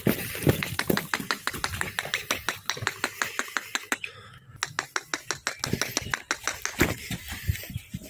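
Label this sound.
clicks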